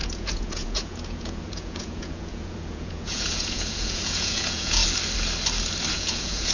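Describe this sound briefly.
Canned corn kernels tipped from a metal mesh strainer into a pan with a few light taps and clicks.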